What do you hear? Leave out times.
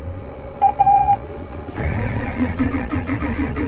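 John Deere 8335R tractor being started from the cab with the ignition key: two short warning beeps.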